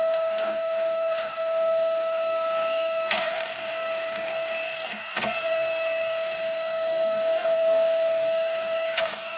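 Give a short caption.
Split Fire 1165 electric log splitter running steadily, its ram pushing short hickory pieces through the wedge. The wood splits with sharp cracks, many of them at irregular intervals, over the machine's constant whine.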